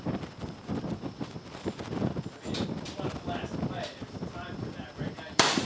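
A single sharp rifle shot near the end, over the steady rumble of wind on the microphone and faint voices at the range.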